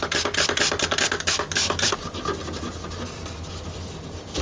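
Quick, repeated scratching strokes on a circuit board for about two seconds, then only faint sound: the dirty, corroded Commodore 64 motherboard being scrubbed clean.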